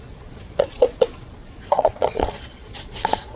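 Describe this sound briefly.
A string of light clicks and knocks from a plastic cup and its lid being handled, some with a brief hollow ring.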